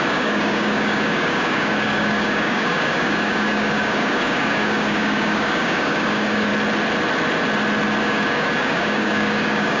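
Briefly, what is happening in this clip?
Caterpillar 3512 V12 diesel generator set running steadily at 1800 rpm under load-bank load, with a steady high whine over the engine noise.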